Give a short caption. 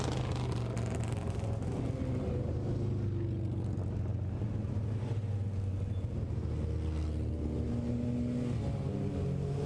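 A procession of motorcycles riding past one after another, many engines running at once with their notes rising and falling.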